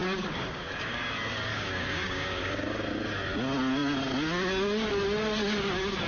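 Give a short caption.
A 125cc two-stroke motocross bike's engine heard close up from on board, run hard, its pitch climbing repeatedly through the gears and falling back as the throttle is rolled off.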